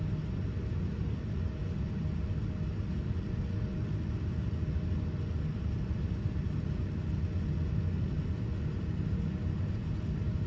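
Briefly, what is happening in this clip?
Boeing 787-10's GEnx-1B jet engines heard through the cabin as a steady low rumble while the airliner taxis.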